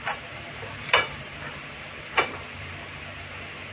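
Metal utensils clinking against dishes and a cooking pot during a meal: four short, sharp clinks at uneven intervals, one of them ringing briefly.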